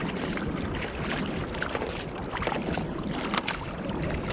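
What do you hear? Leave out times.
Water rushing and splashing against the bow of a Fenn Bluefin-S surfski as it moves through light chop, with frequent short splashes, and a low rumble of wind on the microphone.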